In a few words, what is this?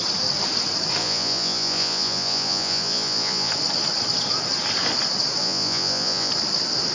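insects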